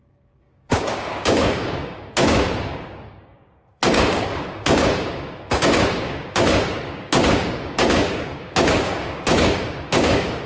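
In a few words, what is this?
rifle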